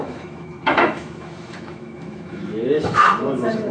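A man's short vocal sounds: a sharp, breathy burst about a second in, then a brief voiced sound with a rising-and-falling pitch, louder, around three seconds in.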